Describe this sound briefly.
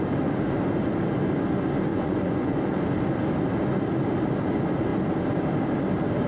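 Steady cockpit noise of an Eclipse 500 very light jet on approach: the drone of its twin Pratt & Whitney PW610F turbofans and the rush of airflow over the airframe, unchanging throughout.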